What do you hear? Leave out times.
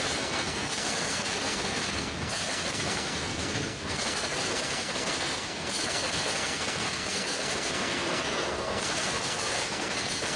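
Freight cars rolling past close by at speed: a steady rumble and rattle of steel wheels on rail, broken by frequent sharp clacks as wheel sets pound across the diamond.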